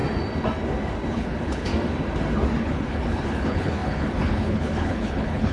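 Intercity passenger coaches and their electric locomotive rolling past along a platform: a steady rumble of wheels on rail, with an occasional faint click.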